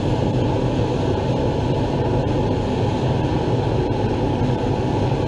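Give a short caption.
Steam blasting out of the J&L 58's rebuilt steam locomotive boiler at about 100 pounds of pressure.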